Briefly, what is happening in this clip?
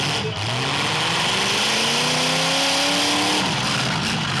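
Demolition derby cars' engines revving and accelerating.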